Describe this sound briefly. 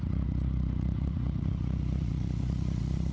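Yamaha FZ-09 motorcycle's inline three-cylinder engine running at low speed.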